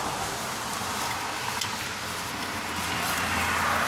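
A single sharp metal click about two seconds in, from a wrench tightening a new coolant temperature sensor, over a steady background rush.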